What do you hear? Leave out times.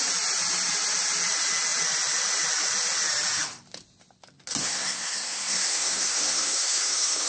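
Cordless power screwdriver running a screw into the pilot hole in a wooden shotgun stock's butt, setting the threads.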